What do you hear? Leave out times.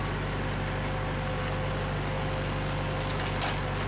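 Tractor engine running steadily while a tractor-mounted vine trellising machine works along the row, a loud, even mechanical noise with a few faint clicks.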